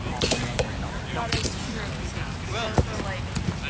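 Roundnet rally: a Spikeball ball slapped by hands and bouncing off the net, four sharp hits in about three seconds, the first the loudest. Voices murmur faintly underneath.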